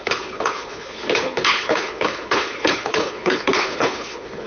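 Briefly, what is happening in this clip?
Hockey stick blade clacking against a puck on plastic dryland tiles in quick stickhandling.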